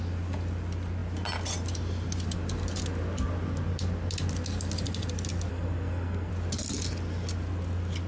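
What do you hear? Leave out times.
Small plastic parts of a Logitech G604 mouse being pried apart with tweezers and set down.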